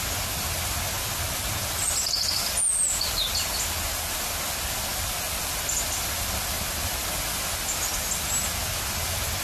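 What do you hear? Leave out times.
Steady rush of a waterfall.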